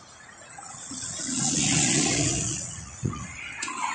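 A road vehicle passing close by, its noise swelling and fading over about two seconds, with a short click near the end.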